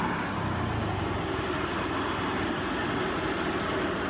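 Boeing 777-300ER's GE90-115B turbofan engines running steadily at low taxi power, a loud even rushing noise with no change in pitch.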